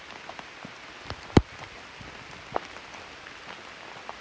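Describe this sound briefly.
Steady rain falling in a forest, an even hiss with scattered sharp drips landing close by.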